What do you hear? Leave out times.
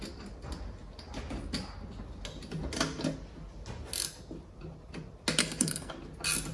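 Irregular metallic clicks and clinks from hand tools and bolts being worked on a riding mower deck's blade spindle housing.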